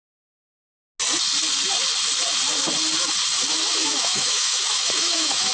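Marinated chicken pieces sizzling as they fry in butter in a pan: a steady frying hiss that starts about half a second in, after dead silence.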